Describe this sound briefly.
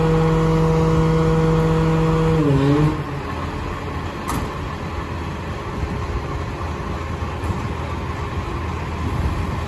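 Rear-loader garbage truck running its compactor.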